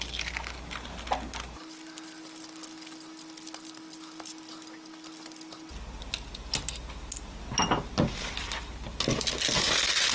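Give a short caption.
Kitchen counter handling sounds: scattered light clicks, clinks and knocks of dishes and utensils being set down, with rustling of food being handled.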